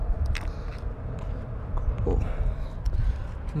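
A few light clicks and taps of plastic interior door trim being handled, the sharpest about half a second in, over a steady low rumble.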